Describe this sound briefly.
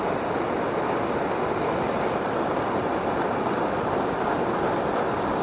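Handheld gas torch on a yellow fuel cylinder burning with a steady rushing hiss as its flame heats the blades of pruning shears red-hot to disinfect them.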